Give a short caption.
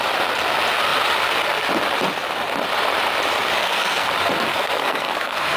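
Aerial fireworks crackling densely and without a break, with several deeper bursts mixed in.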